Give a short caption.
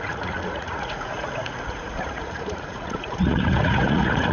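Scuba diver breathing underwater through a regulator: a short hiss on each inhale and a longer, louder gurgling rush of exhaled bubbles, about four breaths in a steady cycle.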